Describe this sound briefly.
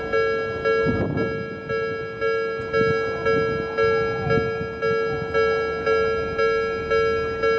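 Japanese level-crossing alarm ringing in a steady, rapid repeating clang. An Odakyu electric train passes over the crossing.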